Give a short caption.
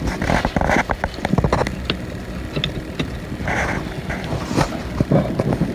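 Scattered metallic clicks and knocks from a Hirth 2702 engine's flywheel and its fittings being handled and shifted by hand.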